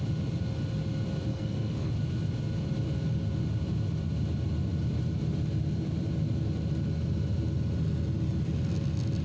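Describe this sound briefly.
Airliner engine and airflow noise heard inside the cabin: a steady low rumble with a faint constant hum.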